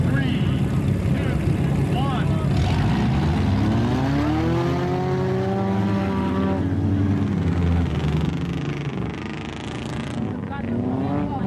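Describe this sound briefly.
Several four-cylinder race cars accelerating and driving around a dirt track, their engines revving up and down over and over as they race.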